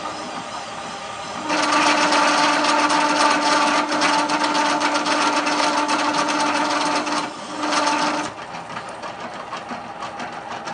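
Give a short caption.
A 2-inch annular cutter in a vertical milling machine at about 150 rpm, hand-fed hard, plunging through quarter-inch steel plate: a steady cutting noise over the running spindle.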